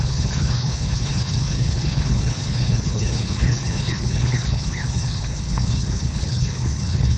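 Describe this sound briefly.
Outdoor insect chorus.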